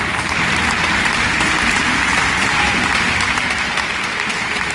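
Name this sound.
applause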